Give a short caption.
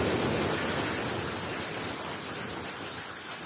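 A rain-swollen mountain stream in flood, white water rushing and pouring over a concrete weir in a steady, dense rush.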